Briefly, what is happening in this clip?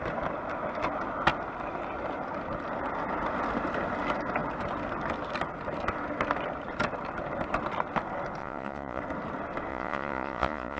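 O gauge three-rail model train running along its track, a steady rattle of wheels on rails with frequent sharp clicks.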